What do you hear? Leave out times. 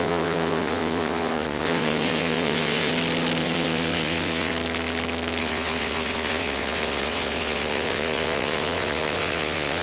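Cessna 172's piston engine and propeller running at full climb power after takeoff, heard from inside the cockpit as a steady, loud drone with wind rush.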